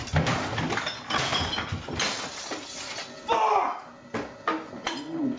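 Repeated crashes and clattering of objects being smashed and knocked around a room, with glass and bottles clinking and breaking. A man's voice shouts briefly about three and a half seconds in.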